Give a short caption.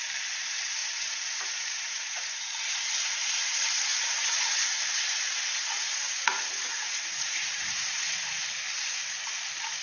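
Onion-tomato masala sizzling in a metal frying pan as curd mixed with gram flour is stirred through it with a slotted spatula.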